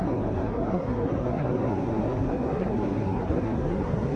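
Motorcycle riding steadily along a road, its engine and tyres lost in a loud, constant rumble of wind buffeting the microphone.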